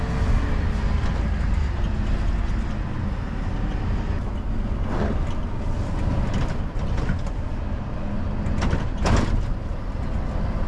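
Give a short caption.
Diesel engine and road noise inside the cab of a Dennis Eagle Elite refuse truck on the move.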